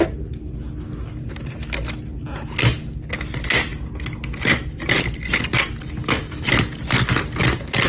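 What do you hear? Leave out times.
Rusty diecast 1956 Ford F-100 model being taken apart by gloved hands: scattered small clicks and knocks of metal and plastic parts.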